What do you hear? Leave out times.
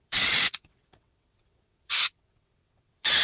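Small cordless electric screwdriver driving small screws into 3D-printed plastic wire clips.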